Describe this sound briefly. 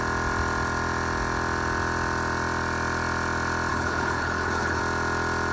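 Small electric piston air compressor running steadily, feeding a paint spray gun.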